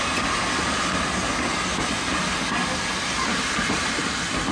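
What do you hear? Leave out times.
Heritage passenger coaches rolling past at low speed: a steady rumble of wheels on rail with sharp clicks as the wheels cross the rail joints, easing off slightly as the last coach goes by.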